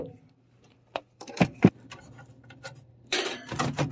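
Galvanized sheet-metal flue pipe being worked loose from a furnace inducer: a few sharp clicks and taps, then a scraping rattle of metal from about three seconds in.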